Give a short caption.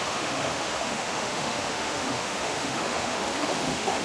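Small waterfall splashing into a rock pool: a steady rush of falling water.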